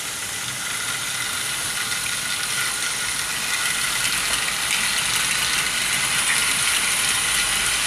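OO gauge model steam locomotive and its wagons running along the track: a faint, steady whir of the small electric motor with the rattle of wheels on the rails, growing slightly louder.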